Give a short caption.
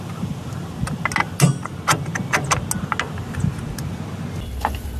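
Scattered sharp metallic clinks and taps of drum-brake shoes and their spring hardware being fitted by hand against the steel backing plate.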